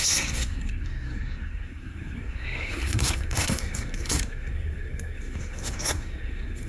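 Foil-lined sandwich wrappers crinkling and rustling under hands handling the food, with a longer burst of rustling at the start and a few sharp crackles later on.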